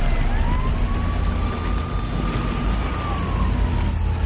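An emergency-vehicle siren wailing, rising about half a second in, holding, then slowly falling, over the louder low rumble of road noise inside a moving car.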